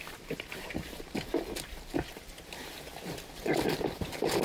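Pigs at their feed pans: faint chewing clicks, then from a bit past halfway a burst of loud, rapid grunting as they jostle for the same pan.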